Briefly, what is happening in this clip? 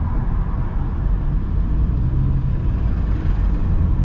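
Inside-the-cabin road noise of a car driving through city traffic: a steady low rumble of engine and tyres.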